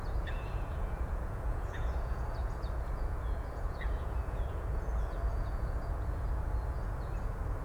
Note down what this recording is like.
Berlin Buch, morning ambience at nature reserve Moorlinse, S-Bahn trains passing by, (Sony PCM D50, DPA4060)